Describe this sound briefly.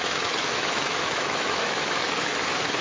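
Engines of several wooden fishing boats running under way, blended into a steady rushing noise of surf and wind.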